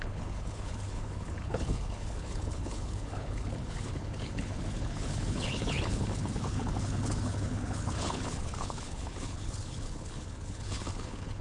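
Steady wind rumble on the microphone and road noise while riding a bicycle along a city street, with a few light clicks and rattles.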